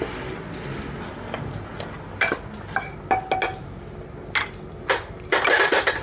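Wooden spoon knocking and scraping against a metal cooking pot while stirring a thick mutton curry: scattered single knocks, then a quick run of knocks near the end.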